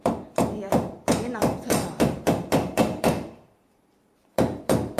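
Hammer striking a fastener through a bed rail's mounting plate into a wooden bed frame: about a dozen quick blows, roughly three a second, then a pause of about a second and four more blows near the end.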